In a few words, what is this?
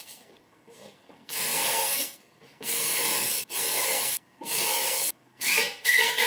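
cordless drill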